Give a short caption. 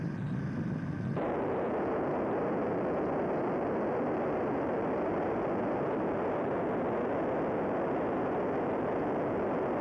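Tiger Moth biplane in flight, heard from its open cockpit: steady engine and propeller drone mixed with rushing wind.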